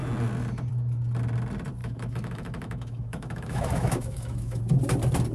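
Domestic pigeons cooing in a small wooden loft over a steady low hum, with a run of sharp knocks and rattles about three and a half to four and a half seconds in.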